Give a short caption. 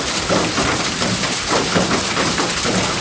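Graphite pencil scratching and scraping on paper in short, uneven strokes, a steady hiss dotted with small ticks.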